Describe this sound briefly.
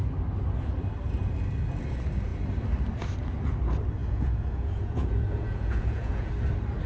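Norfolk Southern intermodal freight train's container well cars rolling past close by: a steady, loud low rumble of wheels on rail.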